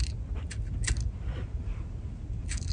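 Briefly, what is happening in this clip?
Miniature toy chocolate chips shaken out of a tiny jar, making faint, light clicks and ticks as they drop onto a small plastic plate. The clicks come scattered.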